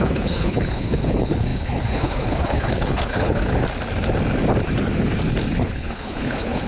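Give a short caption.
Wind buffeting a chest-mounted action camera's microphone on a Specialized Turbo Levo electric mountain bike riding down a dirt trail, with steady tyre rumble and many rattles and knocks from the bike.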